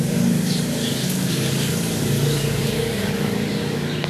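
A steady low engine hum whose pitch drifts slightly.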